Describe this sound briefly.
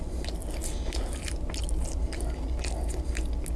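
Close-miked eating: biting and chewing pizza crust, with irregular crunches and wet mouth clicks, over a steady low hum.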